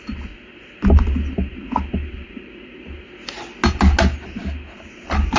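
Hard plastic dumbbell parts being handled and fitted onto an aluminium housing: scattered light clicks and knocks, with a quick cluster of sharp clicks about three and a half seconds in and another near the end as the plastic plate is set in place.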